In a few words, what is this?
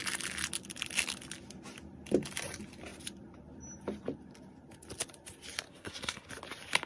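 plastic bag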